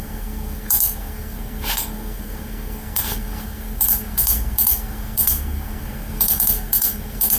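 Irregular clicks from a computer mouse and keyboard, about a dozen, some coming in quick pairs, over a faint steady low hum.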